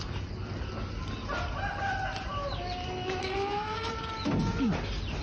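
A rooster crowing once in the background, a long drawn-out crow of about three seconds. Near the end come two short, louder sounds close by, each falling in pitch.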